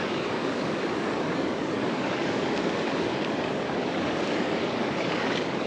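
Ocean surf washing up the beach: a steady rush of breaking waves and foamy swash over the sand, with some wind on the microphone.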